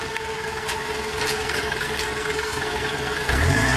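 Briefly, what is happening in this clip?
GAZ-69 4x4's engine under off-road load.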